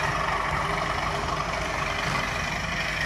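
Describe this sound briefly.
OO-scale model train running on its track: a model BR Class 37 diesel locomotive hauling a rake of coaches, making a steady engine-like running sound.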